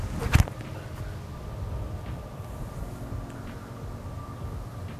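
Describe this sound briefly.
Strong wind buffeting the microphone over a steady rumble of semi-truck traffic on a nearby road.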